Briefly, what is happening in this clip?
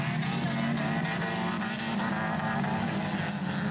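Engines of several old stock cars revving and running hard without a break, their pitch rising and falling as the cars race around the track.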